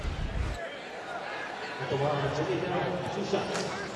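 A brief low rumble at the start, then a man's voice, low and drawn out, from about halfway through.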